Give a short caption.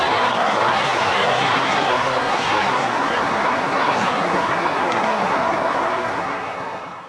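Double-stack container train's well cars rolling past.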